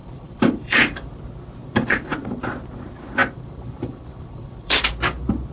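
Kitchen knife chopping potatoes into small cubes on a plastic cutting board: irregular sharp taps of the blade on the board, the loudest about a second in and a quick cluster near the end.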